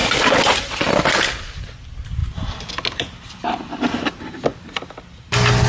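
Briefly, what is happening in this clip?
Handling noises from setting up a portable tire compressor and its battery clamps.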